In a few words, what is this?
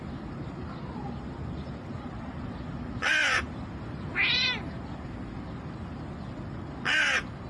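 crow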